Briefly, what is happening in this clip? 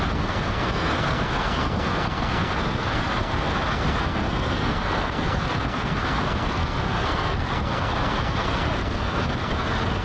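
Steady roar of wind rushing over an action camera's microphone mounted on the outside of a car at freeway speed, mixed with tyre and road noise. It stays even throughout, with no changes.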